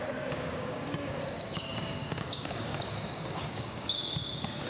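Basketball bouncing and sneakers squeaking sharply on a hardwood gym court during fast play, with scattered thuds from the ball and players' feet.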